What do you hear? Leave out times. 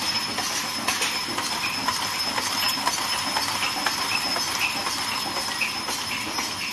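Four-corner-box automatic folder gluer running, with a fast, even clacking over a steady hum.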